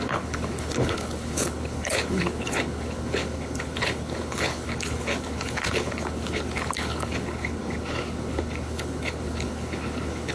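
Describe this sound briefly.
A person chewing and eating chow mein noodles with a plastic fork, quietly, with scattered sharp clicks and taps.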